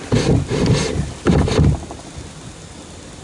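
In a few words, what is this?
milling machine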